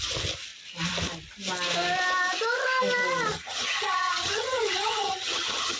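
Thin plastic carrier bags rustling and crinkling as hands dig through them. From about one and a half seconds in, a child's voice joins in long, wavering tones without clear words.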